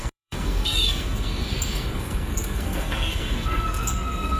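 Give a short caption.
Several short, high bird chirps that sweep downward, over a steady low rumble.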